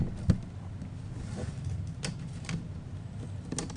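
Handling noise from a carbon spinning rod being laid down and moved on a desktop: about six light, separate knocks and clicks over a low steady hum.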